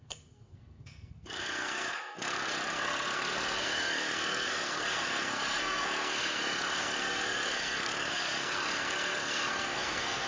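Air hammer with a beading tool hammering the flared end of a steel boiler tube over into a bead against the tube sheet: a loud, fast, continuous rattle that starts about a second in, breaks off for a moment, then runs on steadily.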